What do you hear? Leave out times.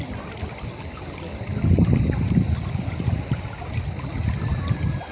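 Shallow stream running over stones.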